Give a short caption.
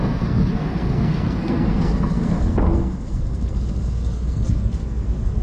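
Wind buffeting the microphone of a handlebar-mounted camera, a low steady rumble.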